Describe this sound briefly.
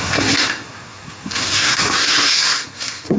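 12-volt hydraulic pump running a homemade press's cylinder, a steady low hum with some rattle, as the ram forms an aluminum sheet.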